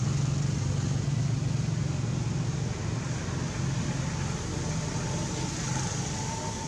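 A steady low engine rumble, like a vehicle running nearby, easing off slightly partway through.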